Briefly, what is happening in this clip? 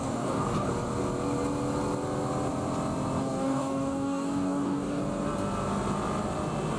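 BMW E36 M3 Evo's straight-six race engine at full throttle, heard from inside the cabin. It climbs in pitch through the gears and drops back at each upshift, with road and wind noise under it.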